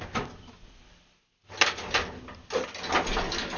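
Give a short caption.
Automatic sliding doors of a 1999 Otis roped hydraulic elevator closing after a floor button press, with a series of clicks and clunks.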